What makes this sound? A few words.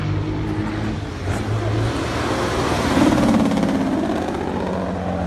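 engine brake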